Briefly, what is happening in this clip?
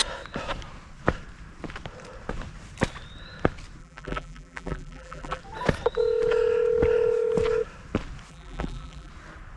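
Telephone ringback tone from a smartphone on speaker.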